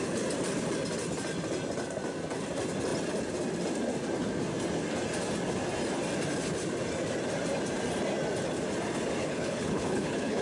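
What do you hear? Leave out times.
Freight train of railway tank cars rolling past close by, its wheels running on the rails with a loud, steady noise throughout.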